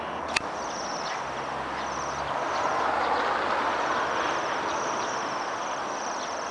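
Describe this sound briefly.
A flock of Bohemian waxwings in a birch calling continuously, many birds at once giving their high, ringing trills.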